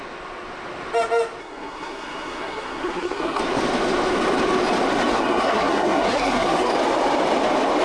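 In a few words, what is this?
train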